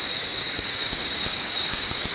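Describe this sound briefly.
Stacked pallets of glass bottles collapsing.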